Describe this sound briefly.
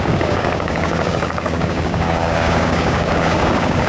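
Helicopter rotor and turbine engine running steadily, heard from on board with the doors off, with a fast, even rotor beat under a constant rush of noise.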